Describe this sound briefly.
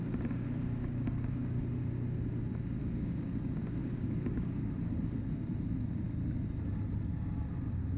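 Off-road vehicle driving with its engine running steadily at a low, even pitch, while the body rattles and clatters over rough ground.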